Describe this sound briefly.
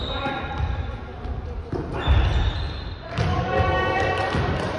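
Volleyball rally in a gymnasium.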